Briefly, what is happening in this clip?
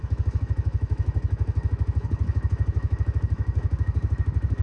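Off-road vehicle's engine running steadily while driving along a rutted dirt road.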